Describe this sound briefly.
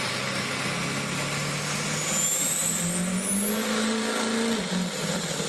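Ford pulling truck's engine running hard through a pass down a pulling track.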